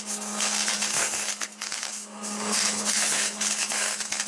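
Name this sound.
welder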